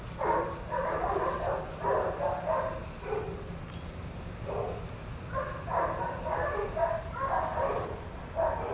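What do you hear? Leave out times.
Several dogs barking in quick, repeated bursts, with short lulls between bouts.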